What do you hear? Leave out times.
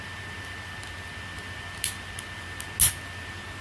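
Plastic Lego bricks snapping together under the fingers: a few short sharp clicks.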